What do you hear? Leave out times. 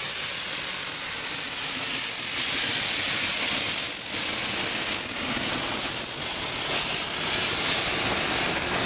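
Shay geared steam locomotive working past with its train.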